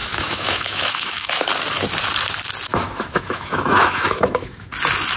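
Bubble wrap crinkling and crackling as it is pulled off a small package by hand, in irregular crackles that thin out about halfway through.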